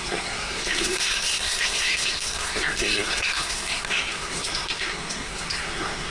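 Wooden spatula scraping fried groundnuts across a metal pan, the nuts clicking and rattling against the metal as they are pushed out into a clay pot, over a light sizzle of hot ghee.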